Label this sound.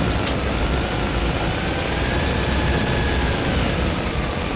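engine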